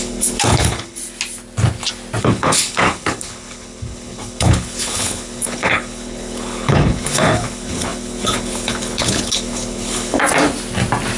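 Rotten wooden boat timber and loose nails being broken apart and picked through by hand on a concrete floor: irregular knocks, cracks and small clinks, over a faint steady hum. A louder steady hum starts just before the end.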